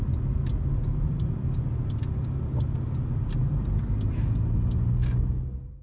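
Road noise inside a moving car's cabin: a steady low rumble of engine and tyres with scattered light clicks. It drops away abruptly near the end.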